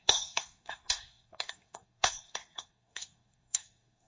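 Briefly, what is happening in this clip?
A metal spoon clinking against a glass bowl as chopped green onions are stirred with oil: a run of light, irregular clinks.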